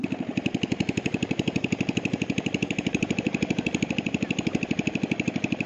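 Small engine running steadily with a rapid, even chugging beat, starting abruptly just after the beginning.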